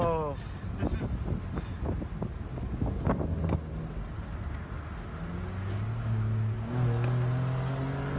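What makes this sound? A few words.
car exhaust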